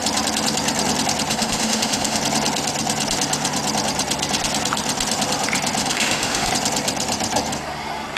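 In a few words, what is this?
steam engine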